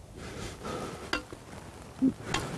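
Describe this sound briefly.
A man sobbing softly in short, repeated breaths.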